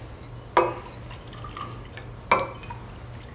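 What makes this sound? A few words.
drip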